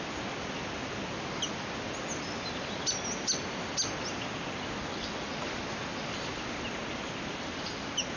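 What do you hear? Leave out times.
Grey fantail giving short, sharp high chip calls, singly and in quick runs of two or three.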